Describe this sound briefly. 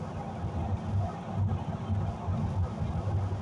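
Low, uneven rumble of a road vehicle driving at speed on a highway, heard from inside the cabin: tyre and engine noise.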